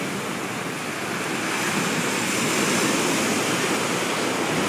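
Ocean surf washing in, a steady rush of breaking waves that swells about two seconds in.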